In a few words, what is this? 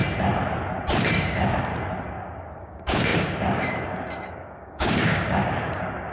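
rifle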